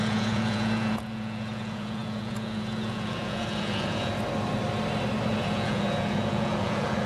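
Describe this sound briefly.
Claas Jaguar 970 self-propelled forage harvester running under load while chopping triticale for whole-crop silage: a loud, steady engine drone.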